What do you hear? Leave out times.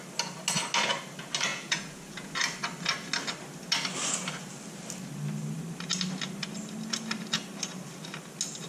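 Irregular light metallic clicks and ticks of a crash bar clamp, bolt and nut being handled and fitted by hand, in quick clusters with short pauses.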